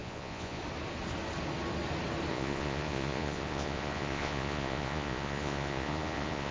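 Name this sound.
truck engine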